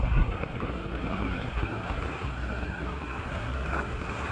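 Wind buffeting a wide-angle action camera's microphone: low rumbling gusts in the first half second, then a steady rushing hiss.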